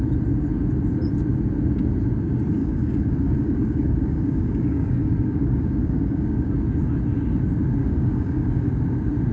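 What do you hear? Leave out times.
Jet airliner cabin noise heard from a window seat over the wing in flight: a steady, even rumble of the engines and rushing air, with a faint steady hum above it.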